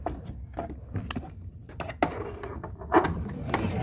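Light plastic taps and knocks as a toy figure is handled and set down on a plastic Peppa Pig playhouse, with a louder thump near the end.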